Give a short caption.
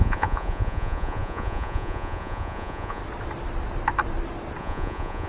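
Insects singing steadily in a meadow, a continuous high-pitched trill with a faint even pulsing. Underneath are a low rumble and a few short faint ticks.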